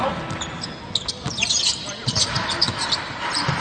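Basketball game court sound: a ball bouncing on the hardwood floor and sneakers squeaking as players run, with a few short high squeaks about one and a half to two seconds in, over the murmur of voices in the arena.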